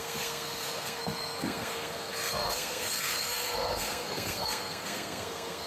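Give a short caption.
Bosch BGS21X320 bagless canister vacuum cleaner running with a steady high whine, its pitch lifting briefly a few times. Short scrapes and knocks come from the hose nozzle working over a fabric suitcase.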